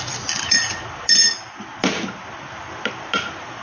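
Metal spoon clinking against a ceramic bowl of champorado as it is stirred and scooped: several ringing clinks in the first second and a half, a sharper knock about two seconds in, and a couple of lighter taps near the end.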